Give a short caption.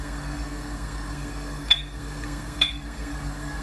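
Sharp metallic clinks and knocks, about eight spread through, as a cast metal water check valve and a hand tool are handled and knocked together, over a steady low hum.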